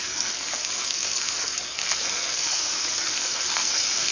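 Steady rushing of flowing water, like a stream or running water.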